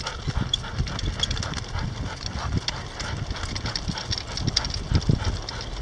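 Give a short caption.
Two Bouvier des Flandres dogs trotting on pavement in harness, pulling a sulky: an irregular patter of footfalls and clicks over a low rumble.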